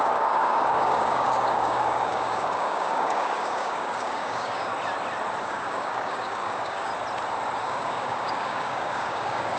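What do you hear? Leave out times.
Outdoor ambience.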